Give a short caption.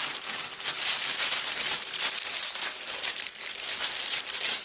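Clear plastic bag crinkling and rustling as it is opened and a plastic toy figure is pulled out.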